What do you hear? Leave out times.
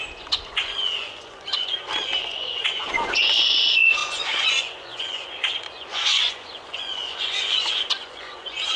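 Common grackles calling in a near-constant high chatter, with a few short, sharp rustles among the calls.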